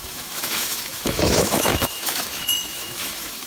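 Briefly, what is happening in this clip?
Leaves and low plants rustling and brushing as a person and a dog push through forest undergrowth.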